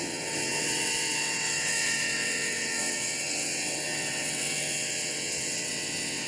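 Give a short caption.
Power-tool and machine whine in a skateboard deck factory, running steadily.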